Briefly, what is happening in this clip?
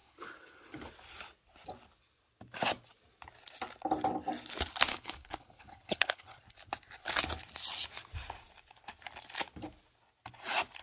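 Cardboard trading-card boxes and their plastic shrink-wrap being torn open by hand: irregular ripping and crinkling, with short pauses between.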